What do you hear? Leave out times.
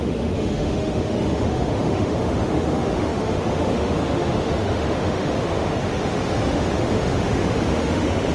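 Ocean surf: a steady wash of waves on a beach.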